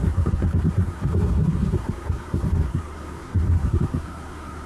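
Typing on a computer keyboard: a quick, uneven run of dull keystroke thuds that pauses about three seconds in, gives a last short burst, and stops about four seconds in.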